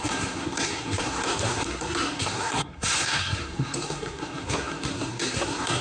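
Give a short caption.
Automatic jar film-sealing machine running, its conveyor and press mechanism making a steady mechanical noise with frequent clicks and knocks.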